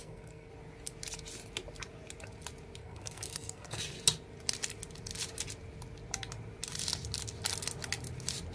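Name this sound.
foil wrapper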